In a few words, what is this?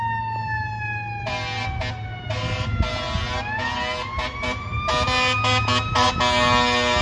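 fire truck siren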